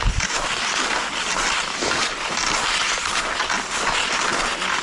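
Cross-country skis swishing and scraping along a groomed track, with the crunch of pole plants, in a repeated stride rhythm. A low bump sounds just after the start.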